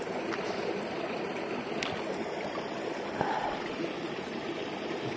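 Shallow rocky mountain stream running over stones, a steady trickling rush of water. A brief faint splash comes about three and a half seconds in as a hand is dipped into the water.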